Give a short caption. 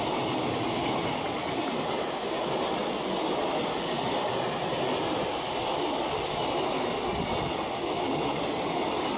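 JR Freight EF210 electric locomotive and a long train of fully loaded container wagons passing close by at speed: a continuous loud rumble and clatter of wheels on rail.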